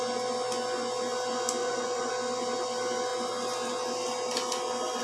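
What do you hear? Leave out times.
A steady mechanical hum made of several fixed tones, unchanging throughout, with a few faint clicks on top.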